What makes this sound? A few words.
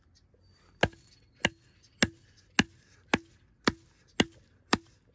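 hatchet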